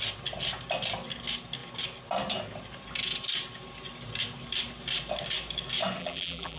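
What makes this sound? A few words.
kitchen utensils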